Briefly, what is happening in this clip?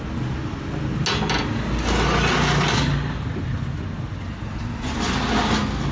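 Steel wire oven racks being handled, scraping and rattling in several short stretches.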